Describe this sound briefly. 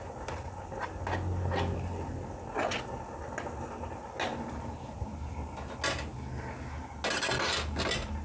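Metal spoon and perforated skimmer scraping and tapping in a coated cooking pot as partly cooked rice is heaped into a mound in the centre to steam.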